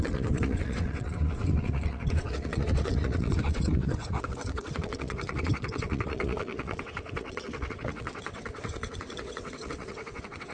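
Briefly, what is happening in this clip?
A phone microphone rubbing and bumping against a dog's short coat while the dog is petted, with a dog panting.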